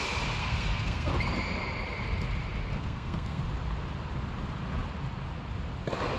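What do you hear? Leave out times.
Tennis rally on an indoor court: repeated sharp racket strikes and ball bounces, ringing in a large hall, over a steady low rumble. Short high-pitched tones sound now and then between the hits.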